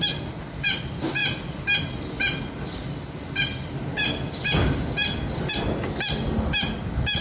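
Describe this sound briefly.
Long-tailed shrike (cendet) calling.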